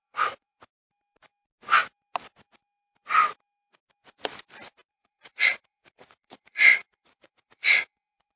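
A man breathing hard from exertion during a high-intensity bodyweight exercise: short, sharp exhalations, regular at a little more than one a second.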